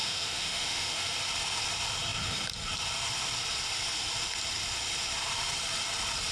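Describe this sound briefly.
Steady wind rush over a motorcycle-mounted camera at road speed, with a sportbike's inline-four engine running underneath.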